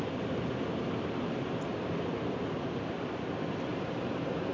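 Automatic car wash dryer blowers running, a steady loud rush of air blowing water off the car, heard from inside the car.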